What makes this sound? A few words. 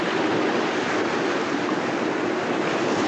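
ocean waves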